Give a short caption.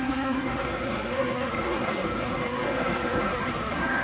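Mori Seiki SL-65A CNC turning center running under power.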